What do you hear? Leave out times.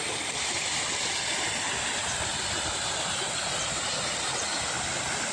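Steady rushing of water flowing along a small irrigation ditch.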